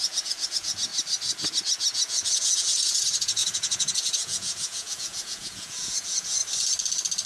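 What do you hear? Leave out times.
Young birds' begging calls.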